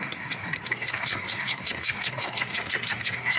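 Ratchet wrench clicking in a quick, even series of about five clicks a second, starting about half a second in, as the bolts of a new water pump are run in.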